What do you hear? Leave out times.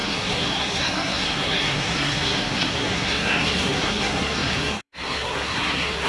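Steady mechanical hum of sugar-factory cane-handling machinery.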